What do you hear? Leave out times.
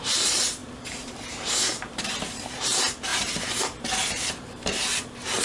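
A metal spoon scraping and scooping fried rice from a plastic takeout tray: a string of short, faint rasping scrapes.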